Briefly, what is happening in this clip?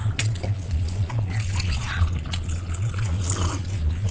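People eating close by: chewing and biting, with many small irregular clicks, over a steady low hum.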